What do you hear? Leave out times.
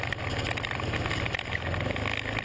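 Small off-road vehicle engine running steadily at cruising speed, with a constant low drone and the rumble of tyres rolling over a gravel road.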